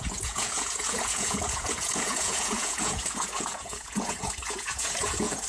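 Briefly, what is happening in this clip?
Vizsla puppy splashing about in a plastic tub of water, head and front legs dunked in, making irregular splashing and sloshing.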